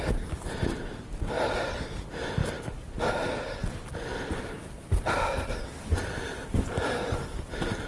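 A person breathing hard close to the microphone while walking, with footsteps on loose slate underfoot.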